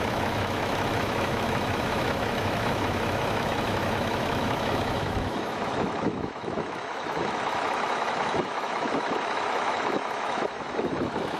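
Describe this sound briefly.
Mack E7 12-litre six-cylinder diesel of a 2007 Mack CHN613 semi truck idling steadily.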